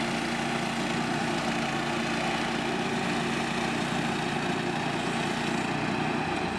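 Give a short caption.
Portable bandsaw mill's 9.5-horsepower gas engine running steadily under load as the blade cuts along a log.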